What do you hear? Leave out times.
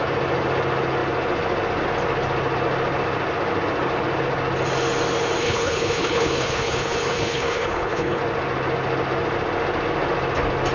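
Manual metal lathe running at about 630 RPM with a steady gear whine and a pulsing low hum, while a tool turns down the outside diameter of a metal disc by hand feed.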